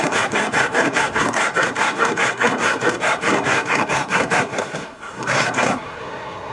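Small fine-toothed handsaw cutting through thin plywood in quick, even back-and-forth strokes, several a second. The sawing stops about five seconds in, with one last short run of strokes just before six seconds.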